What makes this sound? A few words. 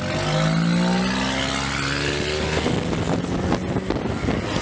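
car engine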